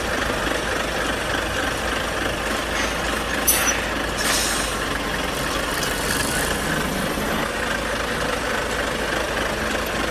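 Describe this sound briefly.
Large engine running steadily.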